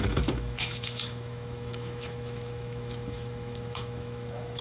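A thump, then a few scattered sharp clicks and snaps: sticky glitter slime being pressed and pulled off a countertop by hand.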